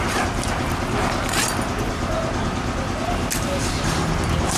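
Chital fish being cut and its belly pieces handled over a steel colander: a few soft scraping strokes and one sharp click about three and a half seconds in, over a low steady background noise.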